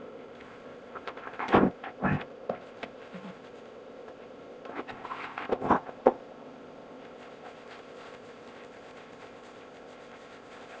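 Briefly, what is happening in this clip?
Scattered knocks and clunks from a metal can and a pine board being handled on a stone countertop during rag-on wood finishing, over a steady hum of held tones.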